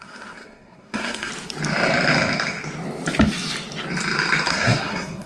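A cat making a low, rough, drawn-out vocal sound that starts suddenly about a second in. A sharp knock of a knife on the plastic cutting board comes about three seconds in.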